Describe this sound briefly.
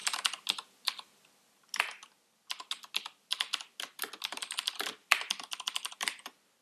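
Typing on a computer keyboard.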